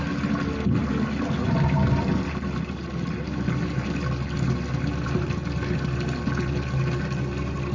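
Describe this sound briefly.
Rainwater pumped through a half-inch copper pipe running steadily into a toilet tank as it refills after a flush.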